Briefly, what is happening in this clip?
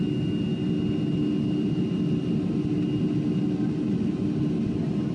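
Cabin sound of a Boeing 737-500 climbing out after takeoff, heard beside the wing.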